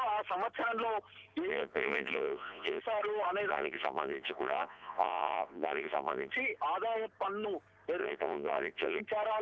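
Speech only: a reporter talking continuously in Telugu over a telephone line, the voice thin and cut off above the phone band.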